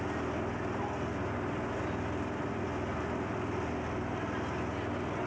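Waterjet-propelled sightseeing boat's engine running at a steady cruise, heard from inside the passenger cabin as a constant drone.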